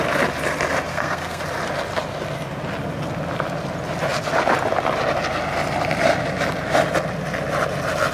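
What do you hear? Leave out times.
Off-road Jeep's engine running steadily under load as it crawls up a steep rock slope, with scattered short clicks and crackles from the tyres on rock.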